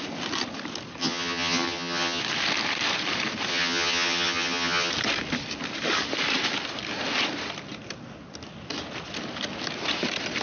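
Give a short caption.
Zucchini leaves and stems rustling and crackling as they are pushed aside and handled, with scattered sharp clicks and snaps as the fruit is cut off the plants with a knife.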